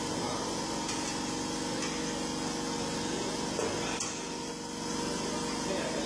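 A metal tyre lever prying a motorcycle tyre bead against the rim and mount head of a tyre changer: a few sharp knocks and scrapes, about four seconds in and again near the end. A steady machine hum runs underneath.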